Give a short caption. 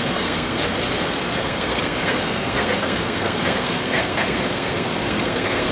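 Pencil writing on paper: faint, short scratching strokes in clusters as a sentence is written out by hand.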